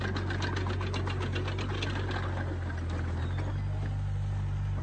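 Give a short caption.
Komatsu D20P bulldozer's diesel engine running at work with a steady low engine note and clatter.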